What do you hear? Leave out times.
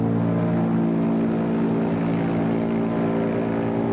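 Drum wood chipper running steadily while wood is fed into it on its conveyor.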